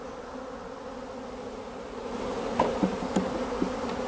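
A cloud of honeybees buzzing in a steady hum around an open hive box, just shaken out of their package, the hum swelling a little about two seconds in. A couple of light wooden knocks come near the end as frames are set into the box.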